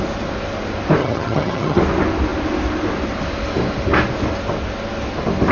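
Low background noise with a faint steady hum and a few soft, separate clicks and knocks.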